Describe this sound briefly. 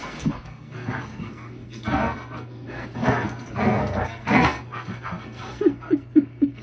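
An Alaskan Malamute and a Blue Bay Shepherd play-wrestling: irregular bursts of dog vocalising and scuffling.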